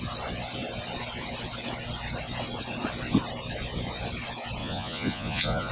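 A man drinking soda from a can: faint and quiet, with a couple of soft gulps, then one short sharp sound just before the end as he finishes the sip.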